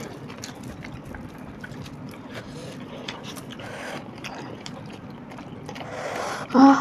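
Close-miked eating: chewing, mouth clicks and fingers tearing paratha and scooping soft potato curry, heard as many small clicks and wet scrapes. Near the end comes a brief, loud pitched sound.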